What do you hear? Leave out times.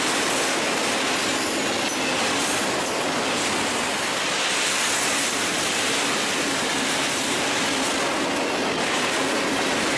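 Double-stack intermodal freight train rolling past, its well cars' steel wheels clattering steadily on the rails in a continuous, even rumble.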